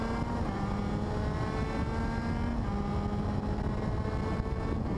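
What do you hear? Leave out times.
Onboard sound of an open-wheel race car's engine running hard down a straight, its pitch climbing as it accelerates, over a steady rush of noise.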